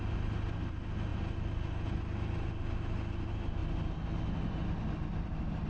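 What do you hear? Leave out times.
Pickup truck cruising at steady highway speed, heard from inside the cab: an even low engine drone over a haze of tyre and road noise.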